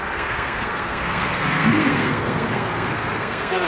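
A car passing on the road, its tyre and engine noise swelling to a peak about two seconds in and then easing off. Soft pitched vocal sounds come over it around the middle and again near the end.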